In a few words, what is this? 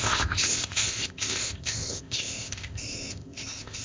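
spray paint can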